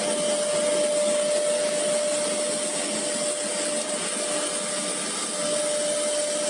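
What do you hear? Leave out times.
CNC nesting router's spindle cutting an MDF sheet, with its dust extraction running: a steady, loud hiss of cutting under a high whine.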